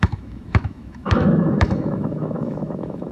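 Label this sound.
basketball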